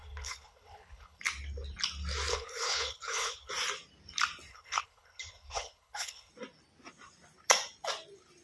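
A person chewing a mouthful of rice and pork curry, wet mouth noises about two a second, thinning out to scattered clicks, with one sharp click near the end as a tomato slice goes into the mouth.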